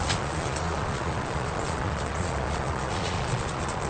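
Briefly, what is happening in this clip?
Paintbrush dabbing and scraping on a painted wooden panel, scattered soft scratchy ticks over a steady outdoor background hum.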